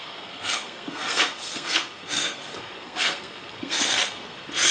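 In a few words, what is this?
marker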